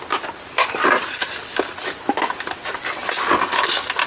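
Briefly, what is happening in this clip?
A toy's clear plastic blister pack and cardboard backing being cut and pulled open with small scissors: irregular snips, crinkles and scrapes of stiff plastic, some louder bursts among quieter handling.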